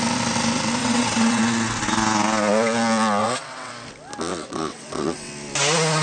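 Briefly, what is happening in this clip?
Dirt bike engine running under throttle as it is ridden.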